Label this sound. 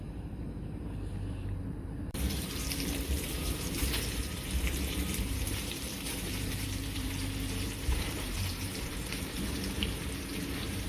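frying food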